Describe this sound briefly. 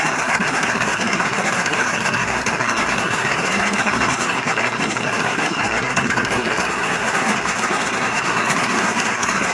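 Small scooter engine running steadily at riding speed over a constant rush of road and wind noise.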